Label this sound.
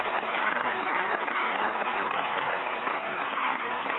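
applause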